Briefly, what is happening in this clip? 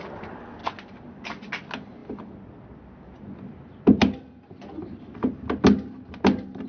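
A locked door being tried.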